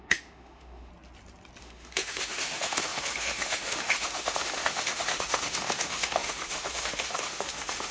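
A plastic shaker cup's lid snaps shut with one sharp click, then from about two seconds in the cup is shaken hard for about seven seconds: drink mix and leftover ice chunks rattling and sloshing inside, and it stops suddenly near the end.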